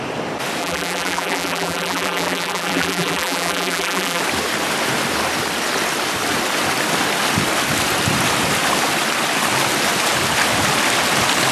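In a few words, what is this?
stream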